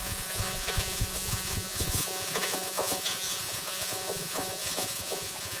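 Ground beef sizzling in a nonstick pot while a wooden spatula stirs and scrapes through it, with scattered clicks of the spatula against the pot. A low hum under it cuts off about one and a half seconds in.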